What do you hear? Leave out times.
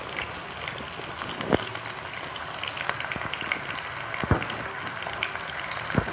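Sliced onions sizzling steadily as they fry in oil in a karahi, stirred with a ladle that now and then clicks and scrapes against the pan.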